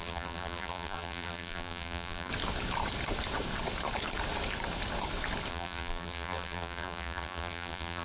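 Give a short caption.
European badgers and red foxes crunching peanuts: a steady scatter of small crunches and clicks as they chew, over a constant background hiss.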